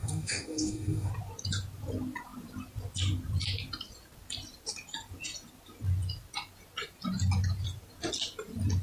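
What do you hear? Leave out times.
Close-up eating sounds: chewing and many short wet mouth and finger clicks from people eating with their hands.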